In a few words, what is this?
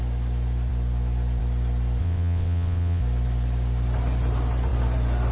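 hum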